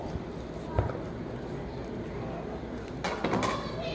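A long slicing knife cutting through a smoked brisket on a plastic cutting board, mostly faint: one short knock about a second in, then soft scraping near the end.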